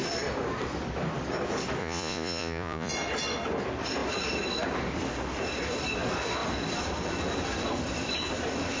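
Electric trolley car running along its track, heard from inside the car: a steady rumble of wheels on rail, with a thin high wheel squeal coming in through the second half.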